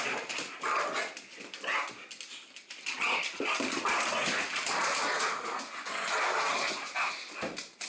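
Two dogs play-fighting, barking in rapid, irregular bursts.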